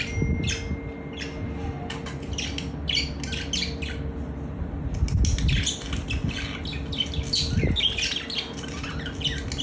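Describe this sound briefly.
Budgerigars chattering.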